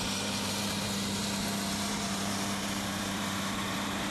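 Engine of the heavy equipment loading the sludge, running steadily with a constant hum under a wash of mechanical noise.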